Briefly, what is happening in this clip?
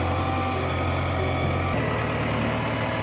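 Diesel engine of a JCB 3DX backhoe loader idling steadily.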